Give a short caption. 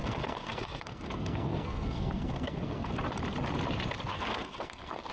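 Mountain bike descending rocky singletrack: tyres crunching over dirt and loose stones with a constant clatter of knocks and rattles from the bike.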